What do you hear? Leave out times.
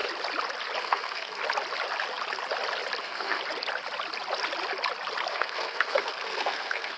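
Steady rushing, trickling water noise.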